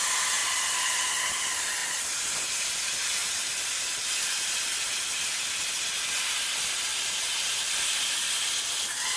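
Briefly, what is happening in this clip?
CNC plasma cutter cutting 3 mm steel plate: the plasma arc and its air make a loud steady hiss.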